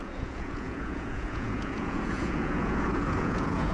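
Wind rushing over the microphone as a bicycle rolls along a road, a steady low rumble with a noisy hiss that swells and grows louder near the end.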